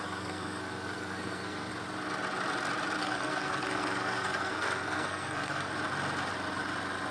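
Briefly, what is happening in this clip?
Vertical milling machine's face mill cutting along the edge of a metal plate, a steady motor hum under the cutting noise.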